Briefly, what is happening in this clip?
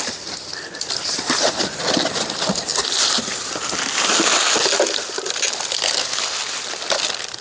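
Bubble wrap and plastic wrapping crinkling and rustling as equipment is pulled out of a cardboard shipping box and unwrapped.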